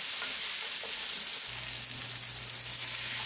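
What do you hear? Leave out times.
Roasted oxtail sizzling in a hot enamelled cast-iron pot over a medium-high gas flame as it is stirred.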